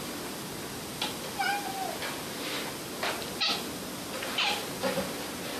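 Domestic cat giving one short meow about one and a half seconds in, with a few sharp clicks around it, the loudest a little before three and a half seconds in.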